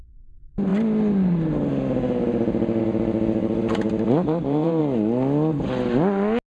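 Kawasaki stunt motorcycle engine running, its revs dropping after a sudden start about a second in. Near the end the revs dip and rise several times, then the sound cuts off abruptly.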